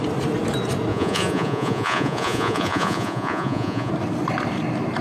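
Irregular small plastic clicks and taps of hands working cables and connectors inside a desktop computer case, the sharpest click about two seconds in, over a steady low hum.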